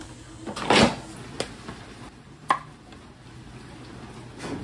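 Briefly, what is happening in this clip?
Kitchen work: scattered knocks and clatters of dishes and utensils being handled on a counter, and a large knife cutting squash on a wooden chopping board.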